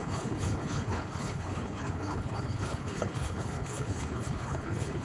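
Paintbrush stroking paint onto the base of a masonry fence wall: a faint, quick, repeated scratchy brushing, about three strokes a second, over a low steady hum.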